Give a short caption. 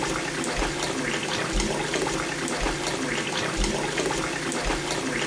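Tap water running steadily from a faucet into a full glass bowl, a continuous splashing pour, with a regular low pulse underneath.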